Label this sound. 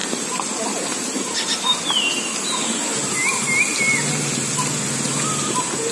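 birds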